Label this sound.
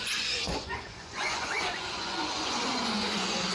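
RC car motor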